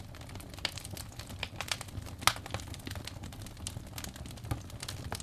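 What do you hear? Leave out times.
Crackling fireplace ambience recording: irregular soft pops and crackles of burning wood over a steady low hum of the fire.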